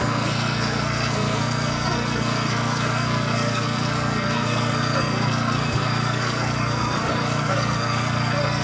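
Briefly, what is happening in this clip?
A small engine running steadily at one speed without change, the motor pump drawing water out of the flooded pit through its suction hose.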